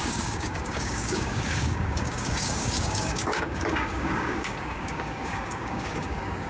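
Steady low rumble and hiss on a small fishing boat, with a few sharp knocks and clicks between about three and four and a half seconds in.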